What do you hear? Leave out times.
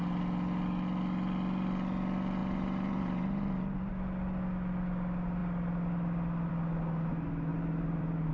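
TVR Chimaera 450's V8 running at a cruise, heard through a microphone at the rear number plate, so mostly exhaust.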